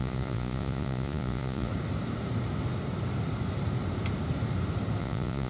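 Steady low rumble of a car engine idling, heard from inside the cabin with the driver's window open. A few light clicks come at the start and one sharp click about four seconds in.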